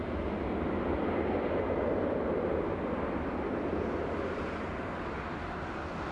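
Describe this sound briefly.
Twin turbofan engines of a Boeing 767-200ER running up to takeoff thrust, with a whine that rises in pitch over a steady engine noise.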